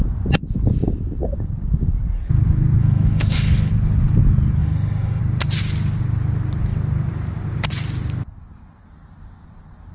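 Puff Adder pocket snake whip cracking four times with sharp reports. A single towel crack comes about half a second in, then three cattleman's cracks follow about two seconds apart over a steady low rumble that cuts in and out abruptly.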